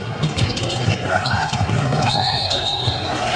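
Arena crowd noise with a basketball being dribbled on the hardwood court during live play. Near the end comes a short fluttering referee's whistle blowing for a foul.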